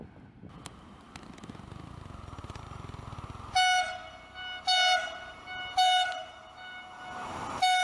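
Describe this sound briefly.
A freight train's horn sounds five short blasts, a driver's greeting.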